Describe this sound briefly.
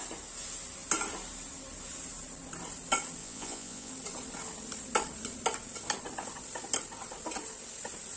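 Metal spatula scraping and knocking irregularly against an aluminium pressure cooker as grated bottle gourd is stirred and fried with spices in oil, over a steady sizzle.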